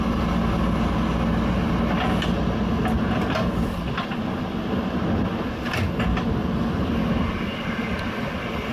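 JCB backhoe loader's diesel engine running under load while the backhoe digs soil, easing off somewhat about halfway through. A few sharp knocks from the digging gear stand out over the engine.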